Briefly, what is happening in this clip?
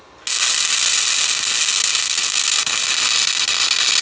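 Stick-welding arc sizzling steadily on a steel bar frame.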